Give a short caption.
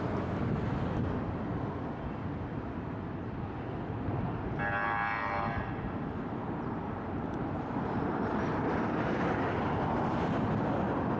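Airbus A380 on final approach, a steady jet rumble that grows louder as it nears, mixed with road traffic noise.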